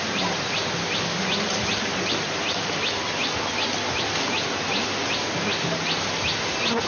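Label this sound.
chirping animal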